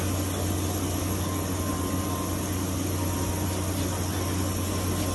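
Steady rushing hiss with a low hum under it: the gas burners of a 36-inch Blackstone griddle running on high.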